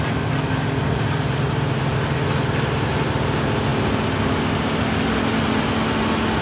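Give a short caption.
Self-propelled sweet corn harvester running steadily as it picks.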